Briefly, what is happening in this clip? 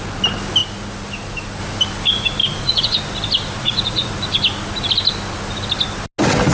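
A baby chick peeping over and over.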